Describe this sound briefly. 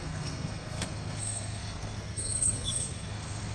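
Steady low rumble of vehicle engines and road traffic.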